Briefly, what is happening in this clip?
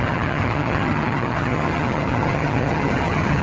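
Steady low rumble of road traffic, with a few distant firework bangs.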